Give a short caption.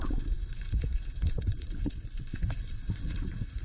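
Water sloshing and splashing close to the microphone, with a low rumble and many scattered short clicks and knocks.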